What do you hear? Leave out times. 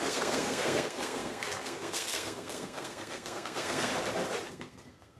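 Latex modelling balloons squeaking and rubbing against each other as they are twisted and bent into a large balloon sculpture. The squeaks and crackles run almost without a break.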